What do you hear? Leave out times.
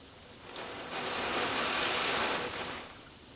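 Heavy thunderstorm rain coming down in gusts.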